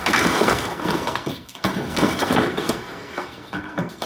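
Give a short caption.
Small plastic toys being handled on a wooden counter.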